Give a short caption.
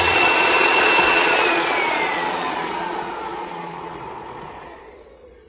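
NutriBullet blender motor running at full speed while blending a cup of pesto, with a high whine.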